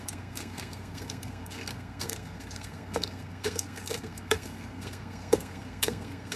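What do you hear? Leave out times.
Irregular light clicks and taps as boiled sea-bream bones and kelp are pressed and shifted by hand in a stainless-steel mesh sieve over a pot, with a steady low hum underneath.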